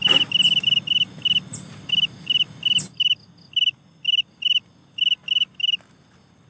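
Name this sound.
cricket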